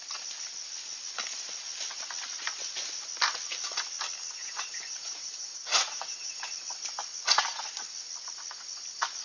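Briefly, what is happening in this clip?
A long-pole harvesting sickle (Tiger 888 egrek) working in an oil palm's crown: several sharp snaps and bursts of leafy rustling as the blade hooks and cuts at fronds and a fruit bunch. Under it runs a steady high drone of insects.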